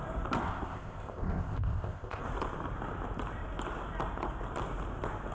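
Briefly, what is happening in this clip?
Inline hockey play at the goal: a rapid run of sharp clacks and knocks from sticks, puck and skates on the rink floor.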